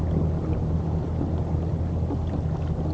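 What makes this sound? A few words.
boat engine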